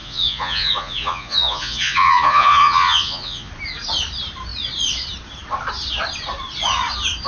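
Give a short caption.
A flock of chickens clucking and calling.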